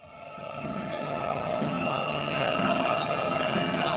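Basketball being dribbled on a hardwood court, a bounce roughly every half second, over a steady background hum; the sound fades in at the start.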